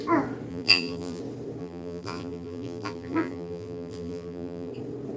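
Two short, high, rising squeaky vocal sounds about three seconds apart, over a faint steady low hum. Between them come a few light clicks and clinks of utensils on a bowl and a cutting board, the sharpest about a second in.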